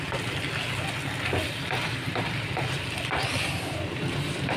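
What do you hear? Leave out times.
Mee goreng noodles and Chinese spinach being stir-fried in a pan: a steady sizzle under a dozen or so irregular sharp clacks of the spatula against the pan as the food is tossed.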